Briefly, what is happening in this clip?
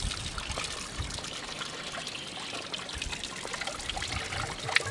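Spring water trickling from the spout of a stone fountain.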